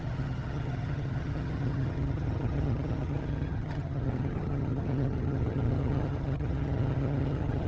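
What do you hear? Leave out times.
2017 Harley-Davidson Road Glide Special's Milwaukee-Eight V-twin engine running at low speed in traffic, its pitch rising and falling gently as the bike pulls away and slows.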